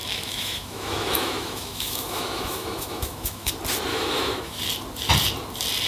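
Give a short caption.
Gillette Superspeed double-edge safety razor with a new Polsilver Super Iridium blade scraping through stubble and lather in short repeated strokes.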